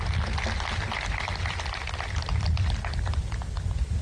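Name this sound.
applause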